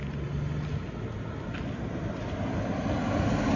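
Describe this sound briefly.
A car passing on the road.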